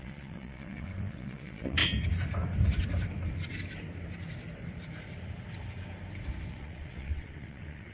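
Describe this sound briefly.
Chairlift ride: wind buffeting the microphone as a low, gusty rumble.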